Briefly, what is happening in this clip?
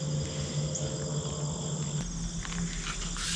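Insects, crickets among them, singing steadily in a field, a continuous high drone of several even tones over a steady low hum.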